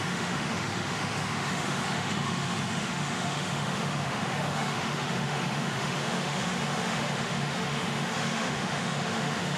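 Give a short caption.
Big diesel engines of classic earthmoving machines, a crawler bulldozer and a motor scraper, running under load as they work and pass by. A steady low engine drone whose pitch shifts a few times as the machines move.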